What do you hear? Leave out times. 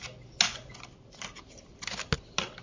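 Hard plastic parts of a child's potty training ladder knocking and clicking as they are handled and fitted together: a string of sharp, irregular clicks.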